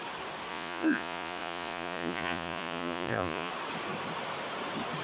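Heavy rain falling steadily on the yard, a continuous even hiss.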